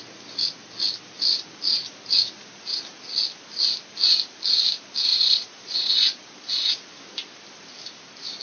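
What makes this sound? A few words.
safety razor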